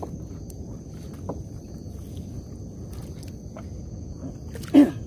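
Trammel net being hauled by hand over the side of a small boat, with wet rustling and small clicks and knocks as the mesh is pulled in, while insects chirr steadily in the background. A brief loud pitched squeak or creak sounds near the end.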